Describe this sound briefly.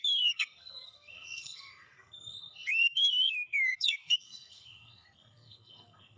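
Oriental magpie-robin (kacer) singing.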